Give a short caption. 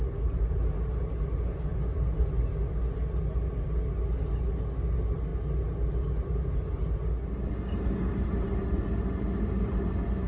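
Steady low rumble of a sleeper train car running along the track, heard inside the compartment.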